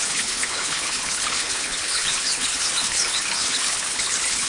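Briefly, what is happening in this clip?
Water spraying from a garden hose onto plants: a steady hiss. Short bird chirps are scattered through it.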